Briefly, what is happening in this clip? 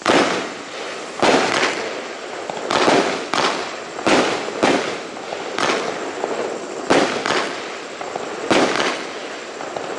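Sunburst 25-shot, 30 mm firework battery (cake) firing shot after shot.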